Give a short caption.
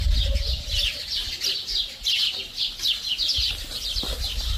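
Birds chirping in rapid repeated notes over a low rumble.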